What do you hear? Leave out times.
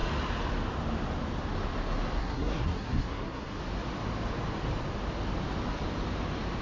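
Busy city road traffic passing close by, a steady rumble of engines and tyres with a heavy low end.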